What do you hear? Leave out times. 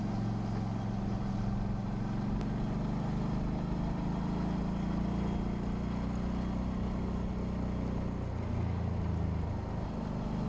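Suzuki V-Strom 650's V-twin engine running steadily under way, heard from a camera on the bike over an even rush of wind and road noise.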